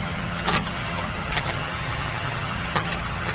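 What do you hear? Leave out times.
John Deere 410B backhoe's diesel engine running steadily while the hydraulics work the boom and bucket, the engine note shifting slightly as the load changes.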